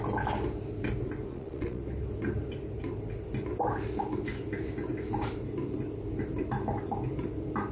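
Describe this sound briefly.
Water splashing and dripping in a stainless steel bowl while kailan is rinsed.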